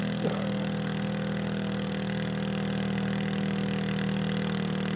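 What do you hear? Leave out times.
Garden tractor engine running steadily under load as it pulls a weight-transfer sled down the track, growing louder as it comes closer.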